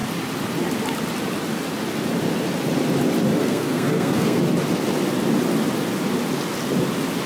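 Heavy rain falling during a thunderstorm, with a low rolling rumble of thunder that swells about two and a half to four and a half seconds in.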